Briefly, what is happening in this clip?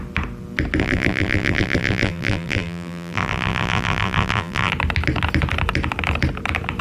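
Typing on mechanical keyboards.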